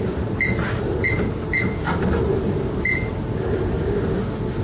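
Sam4S NR-510F cash register's flat keyboard beeping at each key press as text is typed in: five short, high beeps at uneven intervals, the last about three seconds in.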